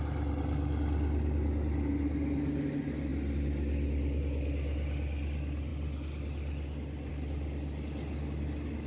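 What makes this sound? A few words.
diesel train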